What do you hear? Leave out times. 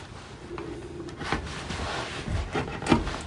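Hand carving gouge pushed by hand through alder wood.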